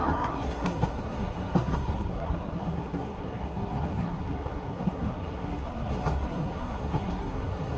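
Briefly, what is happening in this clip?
Passenger train heard from on board while moving: a steady low rumble of the wheels on the rails with scattered clicks.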